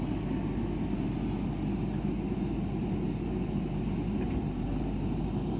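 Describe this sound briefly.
JCB backhoe loader's diesel engine running steadily while it works the backhoe arm digging soil.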